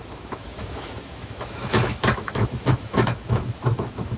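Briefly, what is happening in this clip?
Red pen tip ticking and scratching on paper in quick, short, irregular strokes while colouring in, over a faint low hum.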